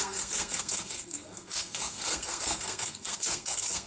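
Tomato being grated by hand on a stainless steel box grater: quick rasping strokes repeated about three or four times a second.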